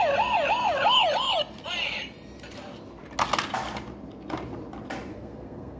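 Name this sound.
toy ambulance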